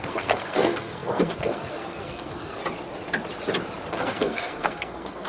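Water lapping and splashing around a small aluminium boat, in irregular light slaps.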